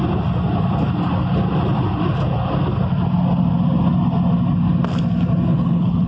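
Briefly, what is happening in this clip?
Steady engine and road noise heard from inside a vehicle driving at speed on a highway.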